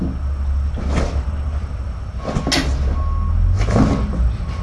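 Steady low hum, with a few short knocks and rustles over it, the sharpest a little under three seconds in.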